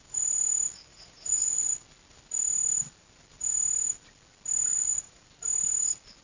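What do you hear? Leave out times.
A high-pitched insect call.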